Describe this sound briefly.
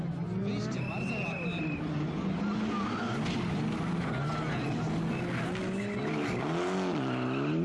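Ford Fiesta Proto rally car's engine revving hard through a tight stage, its pitch climbing and dropping again and again as it accelerates, lifts off and brakes for the corners, with tyres skidding on the tarmac.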